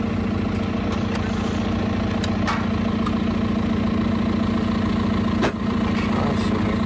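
John Deere loader tractor's diesel engine idling steadily close by, with a few sharp knocks as stones are set onto the rock pile in its front bucket.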